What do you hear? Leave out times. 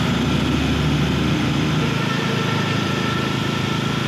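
Yaofeng YP3500E portable petrol generator engine running steadily.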